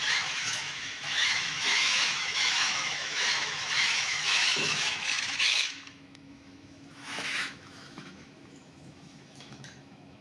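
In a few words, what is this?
RC car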